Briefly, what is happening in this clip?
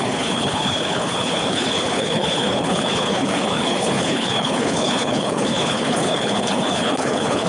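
Steady rushing outdoor background noise in the woods.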